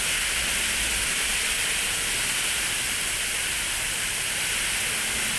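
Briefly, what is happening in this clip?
Heavy hurricane rain and wind: a dense, steady hiss of pouring rain over a low rumble, swelling slightly now and then.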